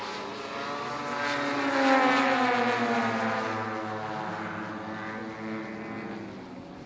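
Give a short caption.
Several propeller-driven radio-controlled aerobatic model airplanes flying together, their engine notes overlapping and gliding up and down in pitch as they pass.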